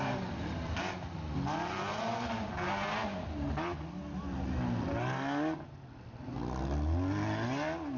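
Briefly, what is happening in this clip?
Derby car engines revving hard, the pitch climbing and falling again and again as the cars accelerate and lift off.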